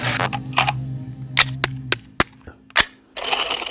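A series of about seven sharp cracks, irregularly spaced, over a steady low hum that stops about two seconds in.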